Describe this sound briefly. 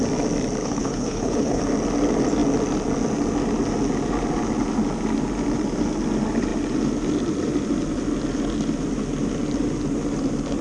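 N-scale Minitrix V160 diesel locomotives running in double traction with a freight train: a steady whir of the small motors and wheels rolling on the rails.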